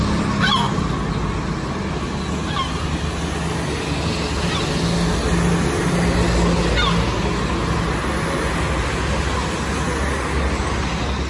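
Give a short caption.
Waterfront outdoor ambience.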